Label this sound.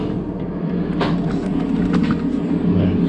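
air fryer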